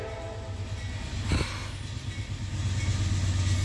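Norfolk Southern diesel freight locomotives approaching with a steady low engine rumble that grows louder near the end, with one brief bump about one and a half seconds in.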